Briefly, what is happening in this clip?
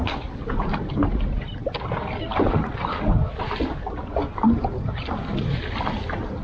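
Water slapping against a kayak hull, with irregular small knocks and clicks as a popper lure is cast and worked back.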